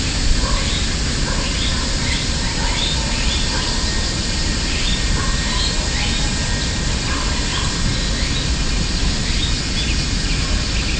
Small countryside, Birds sound, Cicada cry, traffic sound